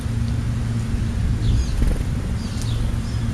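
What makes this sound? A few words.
insect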